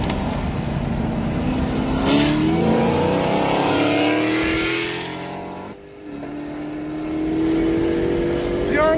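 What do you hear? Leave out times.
Car engines at full throttle, heard from inside a chasing car. The pitch climbs in long pulls and drops briefly at each gear change.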